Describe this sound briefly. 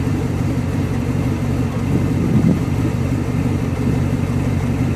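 Cadillac Northstar V8 idling, heard in several takes that cut abruptly one to the next.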